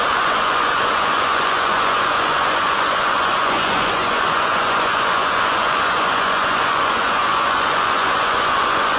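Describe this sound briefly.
Loud, steady rushing hiss on the audio of the BTE Delta Vortex flying wing's FPV video feed.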